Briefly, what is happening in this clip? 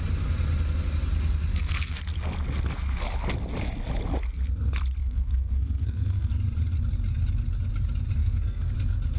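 Motorboat under way at speed: a steady low engine drone mixed with rushing, churning water from the wake, heard from just above the water at the stern.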